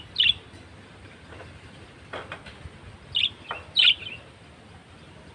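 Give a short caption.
Pet budgerigars chirping in a wire cage.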